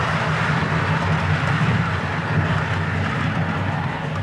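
HO-scale model passenger train rolling along the track, a steady running rattle of wheels on rail with a low hum beneath, fading gradually as the train draws away.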